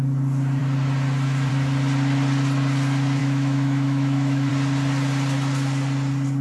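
Crystal quartz singing bowls sounding a steady, sustained low drone of two pure tones an octave apart, with a soft shushing wash from an ocean drum over it that thins briefly near the end.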